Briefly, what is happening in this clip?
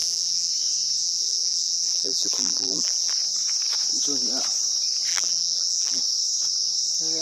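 A loud, steady, high-pitched shrill from a chorus of insects in the forest, running without a break.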